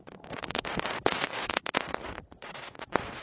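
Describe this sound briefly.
Crackling and clicking over a rushing hiss that swells and fades, heard through a camera submerged in the water.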